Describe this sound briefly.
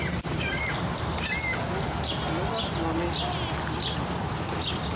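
Outdoor walking ambience: a steady low rumble with faint distant voices and faint high chirps.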